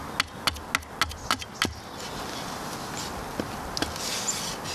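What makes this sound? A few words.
hatchet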